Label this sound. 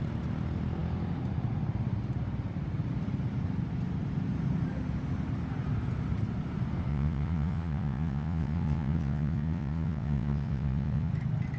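diesel locomotive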